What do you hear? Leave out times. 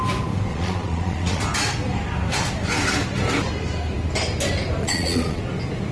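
Frequent sharp clinks and knocks over a steady low hum, with voices in the background.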